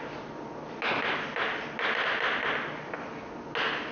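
Chalk writing on a blackboard: sharp taps of the chalk striking the board, with short scratchy strokes between them, in a quick run starting about a second in and one more tap near the end.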